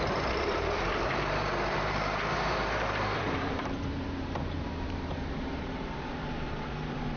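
Suzuki Jimny's engine and road noise heard from inside the cabin while it drives, towing a trailer heavily loaded with sand. The engine note changes about three and a half seconds in.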